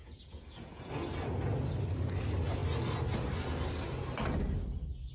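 Metal sliding door rumbling along its track, the rough rumble growing louder after about a second, with one sharp clang near the end.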